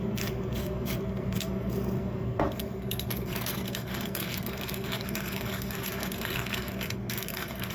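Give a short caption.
Hand-twisted spice mills grinding salt and pepper.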